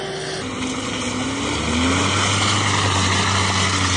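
Mahindra Thar's engine pulling it through muddy ruts in four-wheel drive, revving up about two seconds in and again near the end, and getting louder as it approaches.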